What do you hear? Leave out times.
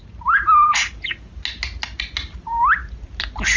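Male budgerigar warbling: a fast, busy chatter of clicks and short chirps.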